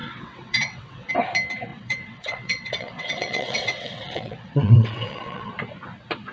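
Slurping sips of lemon tea from a glass cup: a run of wet mouth clicks and squeaky sucking noises, then a brief louder low sound about four and a half seconds in.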